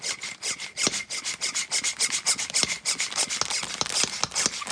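Pump on the valve of a clear plastic vacuum storage bag full of clothes, drawing the air out. The plastic crackles and rubs quickly and unevenly as the bag collapses, over a thin steady high whine.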